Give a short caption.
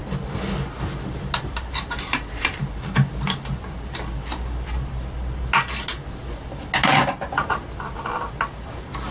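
Small metal parts of a piston compressor being handled and fitted into its open crankcase: scattered clicks, clinks and light scraping.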